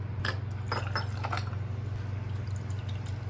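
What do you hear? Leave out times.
Liquid glugging out of a bottle into a small glass cup.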